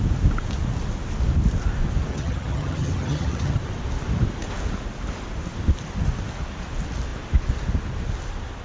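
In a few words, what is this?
wind noise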